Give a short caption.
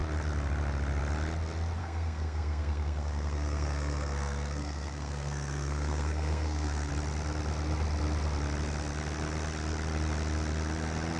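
Kässbohrer PistenBully snowcat's diesel engine running steadily while it works, its engine speed shifting now and then.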